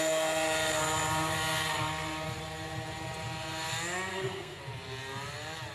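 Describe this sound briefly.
Gas-powered RC speedboat's two-stroke engine running hard as the boat races across the water.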